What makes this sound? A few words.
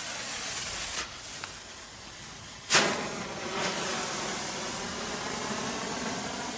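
bengal flare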